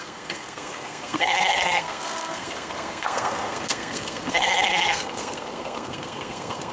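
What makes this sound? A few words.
goat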